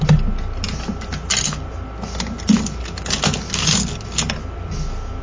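Hard plastic trading-card holders clicking and tapping against each other and the table as they are handled and set down. There are about half a dozen sharp clicks, with one heavier knock a little before halfway.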